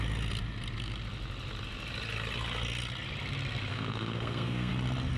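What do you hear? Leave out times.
Ford Model T four-cylinder engines running at a flag start.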